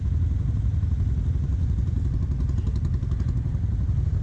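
ATV engine idling steadily with a loud low rumble, heard close up from on the machine.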